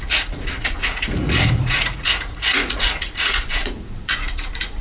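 Hand ratchet clicking in quick repeated strokes, a few a second, as a fixing is driven into a wall plug. One sharper click comes a little under three seconds in.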